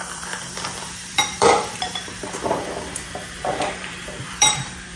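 Soda poured from a can into a glass of ice, then sharp clinks of the can, glass and bowls on the table. The loudest clink comes about one and a half seconds in and another near the end.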